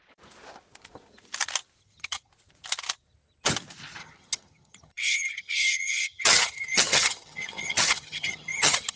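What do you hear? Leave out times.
Repeated shotgun shots, around twenty, fired at flying ducks, often in quick pairs or threes.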